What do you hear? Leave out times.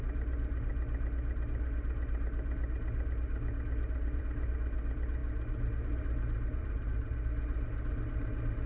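Harley-Davidson Road King Classic's air-cooled V-twin engine idling steadily while the motorcycle stands in traffic, a low, even rumble with no revving.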